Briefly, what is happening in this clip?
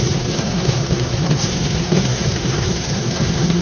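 Paddy thresher running steadily with a dense low mechanical hum.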